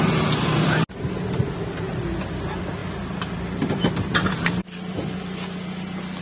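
A motor vehicle's engine running with a steady hum, heard across short clips with abrupt cuts between them. Scattered sharp clicks and knocks fall in the middle clip.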